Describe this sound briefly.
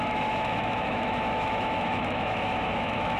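John Deere 2256 combine harvester's diesel engine and threshing machinery running steadily under load while harvesting soybeans, a continuous drone with several steady whining tones.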